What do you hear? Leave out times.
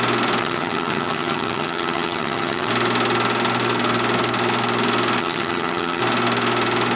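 Steady whirring and humming of a film projector running, an even mechanical drone with faint ticks here and there.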